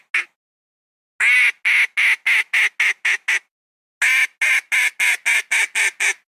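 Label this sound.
duck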